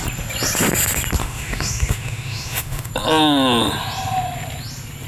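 Outdoor rural ambience with faint chirps repeating about once a second, a few sharp clicks of the marang fruit being handled about a second in, and a short falling voice-like call a little past the middle.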